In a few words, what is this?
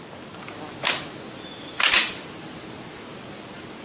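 handgun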